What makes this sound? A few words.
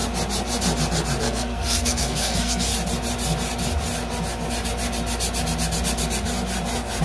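rubbing chalk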